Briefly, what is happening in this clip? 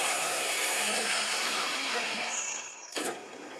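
Portable band saw running loud and steady through a metal round bar.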